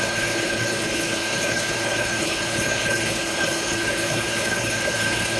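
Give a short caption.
Small gas engine driving a dry washer's blower, running steadily at high speed.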